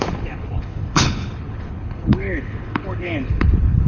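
Tennis ball struck by rackets on a hard court near the start, the loudest hit about a second in. Later come a few short voice sounds, and the ball is bounced on the court about every half second before a serve.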